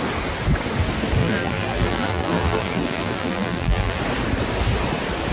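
Small waves washing against a rocky shore, with wind buffeting the microphone in a few low thumps, the strongest a little before the four-second mark.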